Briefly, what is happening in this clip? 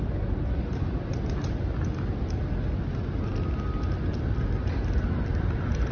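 Airport terminal ambience: a steady low rumble of background noise.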